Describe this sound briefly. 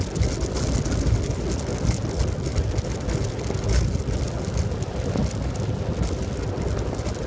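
Wind buffeting the microphone with tyre noise from a faired recumbent bicycle riding on asphalt at about 35 km/h.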